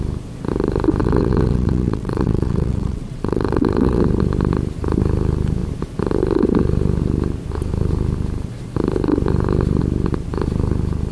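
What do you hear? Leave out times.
Domestic cat purring close up.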